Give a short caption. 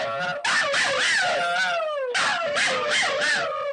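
Scottish terriers howling together, several wavering howls overlapping.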